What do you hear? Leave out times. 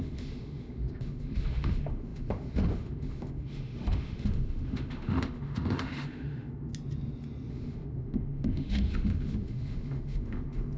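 Plastic washing-machine drain pump and its housing being handled and fitted together on a bench: scattered knocks and clicks.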